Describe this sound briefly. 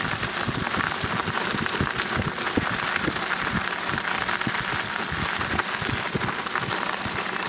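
Wheels of a dog-drawn rig rolling fast over a gravel path: continuous crunching and rattling with many irregular small knocks.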